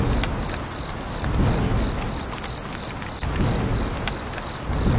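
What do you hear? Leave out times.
Thunderstorm.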